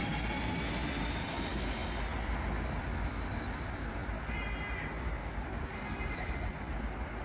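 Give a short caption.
Cologne Stadtbahn light-rail train pulling away from the platform.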